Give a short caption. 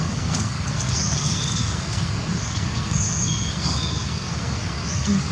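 Outdoor ambience.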